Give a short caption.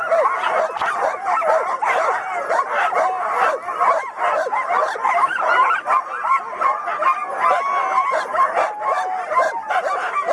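A team of harnessed sled dogs (huskies) barking, yipping and howling over one another without a break.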